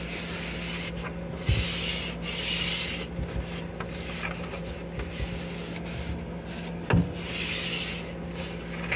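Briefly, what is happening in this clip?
A cloth rubbing and wiping inside a plastic refrigerator door bin, in repeated strokes, with sharp clicks and knocks of the plastic now and then over a steady low hum.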